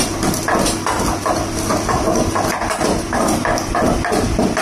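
Pestle knocking in a mortar, crushing black pepper, cardamom and tulsi leaves: a run of irregular knocks at about two a second.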